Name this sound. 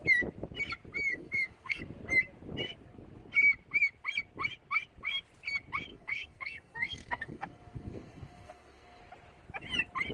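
cockatoo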